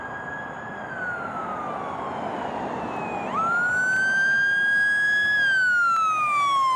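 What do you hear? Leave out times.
Emergency vehicle sirens of a responding fire engine and ambulance.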